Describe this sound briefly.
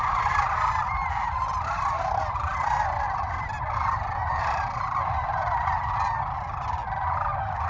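A large flock of sandhill cranes calling in flight: a dense chorus of many overlapping rolling bugles.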